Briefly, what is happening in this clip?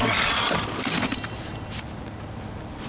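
A car engine fading away.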